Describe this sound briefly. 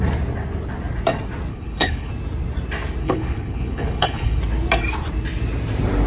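Cutlery clinking against a plate during a meal.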